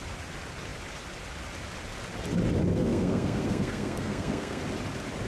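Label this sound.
thunderstorm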